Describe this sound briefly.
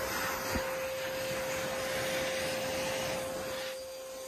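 World Dryer Airforce hand dryer running.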